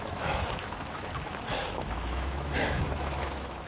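Bicycle tyres rolling over a gravel road with wind on the microphone, and a cyclist breathing hard, a heavy exhale about once a second after a hard climb.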